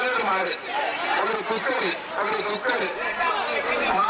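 Men's voices talking continuously, with crowd chatter behind.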